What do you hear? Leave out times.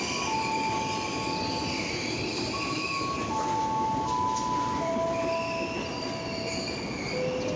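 Electric trains moving through a station.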